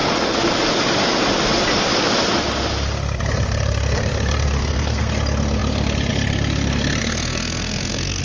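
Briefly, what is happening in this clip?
Allis-Chalmers Gleaner M2 combine running as it harvests soybeans: a steady, dense noise of engine and threshing machinery.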